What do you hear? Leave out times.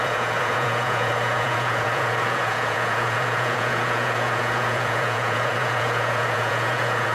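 Metal lathe running steadily under power, its motor and gear drive giving a constant hum and whir, while a single-point threading tool chases a damaged thread, taking about one thou per pass.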